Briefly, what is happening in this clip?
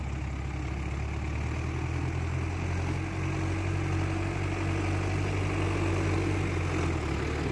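Farm tractor's diesel engine running as it drives toward the listener, growing steadily louder as it comes close, its engine note shifting a few times.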